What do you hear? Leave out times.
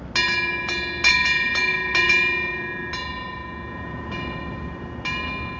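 Korean temple eave wind bells (pungyeong) ringing in the wind.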